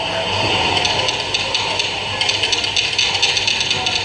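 Rapid, irregular clicking and rattling that starts about a second in and grows dense in the second half, over a steady background hum.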